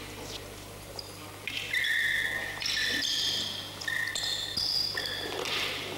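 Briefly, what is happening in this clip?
Athletic shoes squeaking repeatedly on a gym floor as two fighters step and pivot in a canne de combat bout, with a few sharp wooden clacks of the canes meeting.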